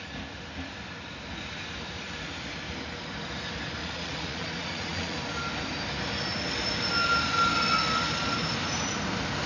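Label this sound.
freight train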